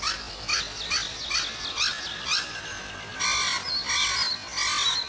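Bird calls. First comes a run of about five quick, falling chirps, roughly two a second, then two or three longer, harsher calls. The sound cuts off abruptly just before the end.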